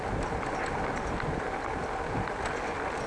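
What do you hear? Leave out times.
Bicycle rolling over brick pavers: a steady rumble from the tyres, with small rattling clicks from the bike and a faint steady whine underneath.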